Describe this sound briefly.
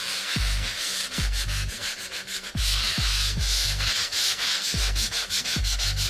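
A hand sanding sponge scraping back and forth over dried setting-type (20-minute) joint compound on a drywall patch, in rapid, even, gritty strokes.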